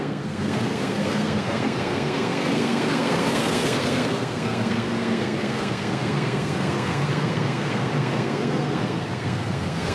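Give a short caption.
Several demolition derby car engines running and revving together in a loud, continuous din, their pitches rising and falling unevenly.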